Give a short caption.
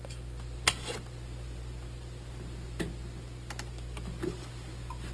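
Idle electric guitar rig humming steadily and low.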